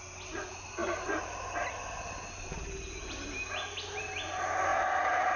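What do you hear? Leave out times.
Tropical forest ambience.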